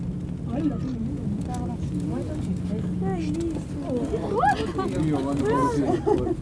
Port Vel, Harbour, Barcelona, Spain - Transbordador Aeri del Port - Barcelona Cable Car
The first half of the cable car journey, from Sant Sebastia tower to Jaume I tower.
You can hear the voices of other passengers, cameras, and the creaking of the cabin. Unfortunately I ran out of memory on my recorder so wasn't able to record the rest of the journey.
Recorded with Zoom H4n